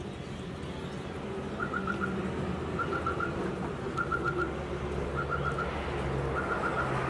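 Busy street noise with a vehicle engine running low underneath, and a repeating high chirp: quick groups of four short pips about every second and a quarter, starting about one and a half seconds in.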